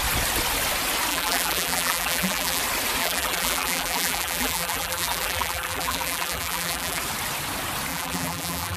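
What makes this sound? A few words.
stream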